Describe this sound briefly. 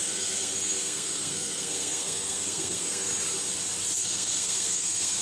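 Steady high-pitched hiss with a thin, faint high whine in it, and a few brief soft scuffs.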